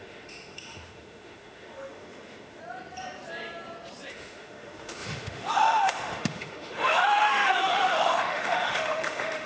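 Badminton rally: sharp racket strikes on the shuttlecock and thuds of players' feet on the court. From about five and a half seconds in, a crowd of fans shouts and cheers loudly, swelling again a second later and carrying on as the point is won.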